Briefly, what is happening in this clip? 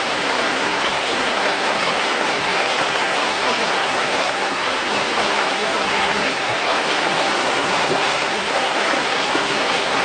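Shallow stream flowing over rocks: a steady, even rush of water.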